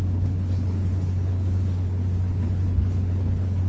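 A steady low hum, with one faint knock about three seconds in.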